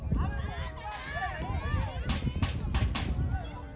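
Shouting voices of players and onlookers at an outdoor football game, then, from about halfway through, a run of sharp claps or knocks in quick succession.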